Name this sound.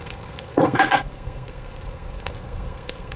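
water splashing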